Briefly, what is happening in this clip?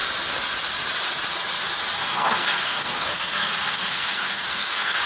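Fiber laser cutting head cutting 2 mm stainless steel sheet: a steady loud hiss of assist gas blowing through the nozzle.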